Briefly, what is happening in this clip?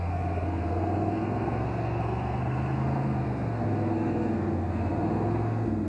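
Engine of a lifted off-road 4x4 on big mud tyres running hard under load as it churns through deep mud.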